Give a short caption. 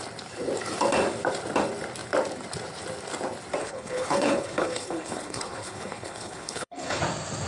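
Wooden spoon stirring eggs into a thick simmering onion sauce in a stainless steel pot, scraping and knocking against the pot's sides and bottom.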